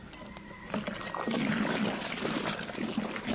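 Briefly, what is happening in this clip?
A hand stirring and kneading a foamy molasses-and-water mixture in a metal tub: irregular sloshing and splashing.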